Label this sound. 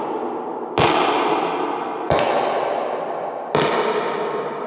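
footsteps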